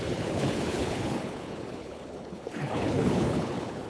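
A banded penguin braying: loud, rough calls in two long surges, the second beginning about three seconds in. This is the call each penguin uses to find its mate and chicks.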